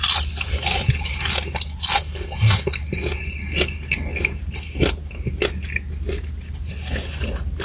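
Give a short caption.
Person biting into and chewing a crisp battered pickle fry, crunching close to the mouth.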